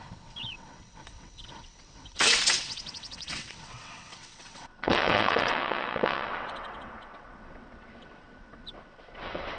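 Two loud shots taken at a red junglefowl in the trees: a sharp crack with brief ringing, then about three seconds later a second sudden burst that trails off in a hiss over a couple of seconds.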